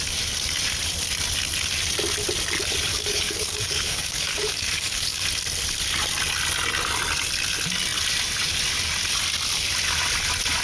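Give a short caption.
Ten litres of water poured in a steady stream into a 60 cm deep hole dug in stony soil, splashing on the bottom: the filling of the hole for a soil percolation test.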